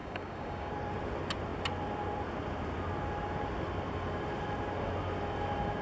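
Steady low rumble and hum of a large cargo ship's machinery as it moves slowly past close by, with a faint steady whine over it. Three short sharp clicks come in the first two seconds.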